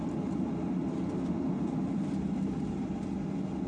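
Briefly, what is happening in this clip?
Boeing 737-800's CFM56-7B turbofan engines running at high power for the takeoff roll, heard inside the cabin: a loud, steady engine noise with a constant low hum.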